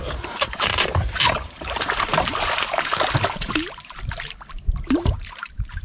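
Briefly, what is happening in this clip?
Water splashing and sloshing around a folding canoe, with irregular knocks and rustles of gear against the hull as a hooked trout is brought toward the landing net. Wind rumbles on the microphone throughout.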